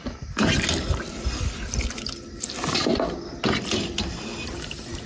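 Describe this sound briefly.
Water sloshing and dripping as blanched broccoli is stirred and lifted out of a steel pot with a plastic slotted spoon into a steel bowl, with about six sharp knocks and splashes against the metal.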